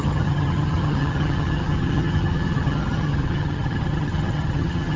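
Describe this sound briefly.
Diesel trains at a platform: the underfloor engines of an East Midlands Trains Class 222 Meridian diesel multiple unit running with a steady deep drone.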